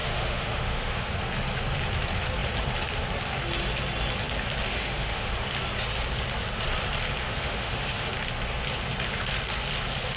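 A burning external thermal insulation facade on a high-rise, giving a steady rushing crackle with scattered small pops.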